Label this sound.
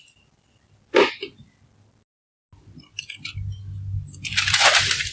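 paper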